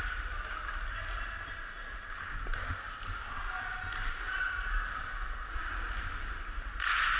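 Inline hockey game noise picked up by a camera worn by a player: a steady low rumble with rough scraping and scattered light knocks, and one sharp crack about six and a half seconds in.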